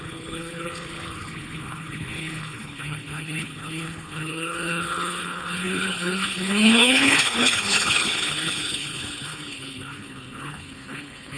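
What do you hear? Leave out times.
Ski-Doo XM snowmobile engine running as the sled rides through powder, its note holding fairly steady with small changes in pitch.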